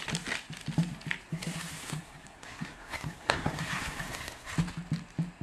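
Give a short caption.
Paper packaging crinkling and rustling as a parcel is unwrapped by hand, in irregular bursts with sharp crackles and a couple of short pauses.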